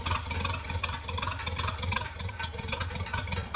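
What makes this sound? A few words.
engine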